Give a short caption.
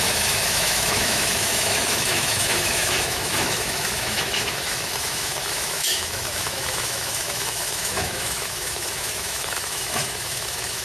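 A small narrow-gauge diesel shunting locomotive running as it moves a car. Its engine grows gradually quieter.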